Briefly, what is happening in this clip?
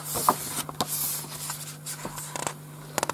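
Paper pages of a booklet being turned and handled by hand: soft rustles and slides with scattered small clicks, over a steady low hum.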